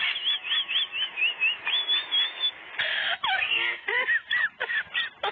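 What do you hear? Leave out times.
Puppies yelping and squealing as they play-fight.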